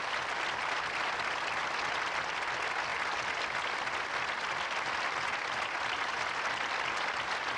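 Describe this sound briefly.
Concert-hall audience applauding, a dense, even clapping that holds steady throughout.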